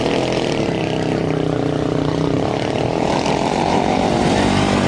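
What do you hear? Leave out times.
Rally motorcycle's single-cylinder engine running hard on a dirt track as the bike approaches and passes.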